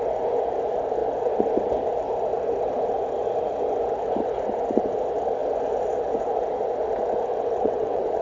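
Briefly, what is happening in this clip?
Cat purring steadily.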